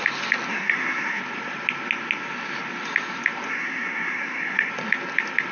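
About a dozen short, sharp clicks at irregular intervals, in small clusters, from a Furby toy, over a faint steady high hum.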